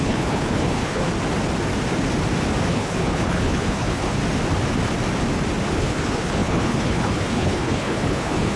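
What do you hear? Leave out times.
Steady rush of a large waterfall, Iguazu Falls: an even, unbroken roar of falling and churning water.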